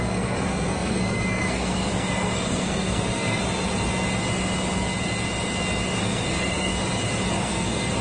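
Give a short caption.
Loud, steady machinery drone with a thin, slightly wavering whine over it, the running noise of a ship's engine room and workshop.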